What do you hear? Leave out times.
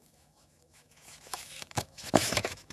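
Irregular rustling, crinkling and scraping of sketch-pad paper mixed with handling noise from the phone being moved about.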